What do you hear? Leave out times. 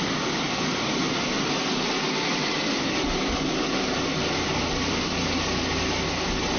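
Low-speed (175 rpm) rotary floor machine running steadily, its motor humming as the spinning pad scrubs the carpet for low-moisture encapsulation cleaning.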